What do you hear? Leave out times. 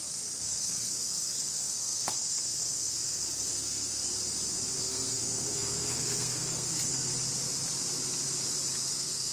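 Insects droning steadily with a constant high-pitched hiss.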